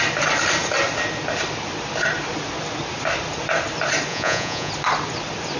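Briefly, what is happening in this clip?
A run of irregular clinks and clatters as hard, partly metal objects are handled and knocked together, a few of them ringing briefly, over a steady background hiss.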